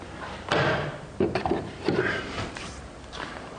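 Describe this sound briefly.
Power tools being set back into wooden wall-mounted holders: a series of knocks and thuds of tool on wood.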